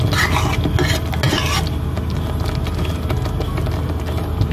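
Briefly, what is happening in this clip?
A metal spoon stirring fried onions into thick tomato sauce in a metal pot, clinking and scraping against the pot.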